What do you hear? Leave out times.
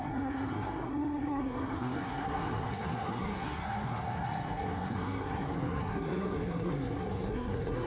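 Kawasaki Ninja ZX-10R inline-four through a full race exhaust, heard from the rider's seat.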